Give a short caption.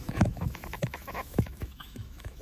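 Handling noise from a phone being gripped and turned round by hand.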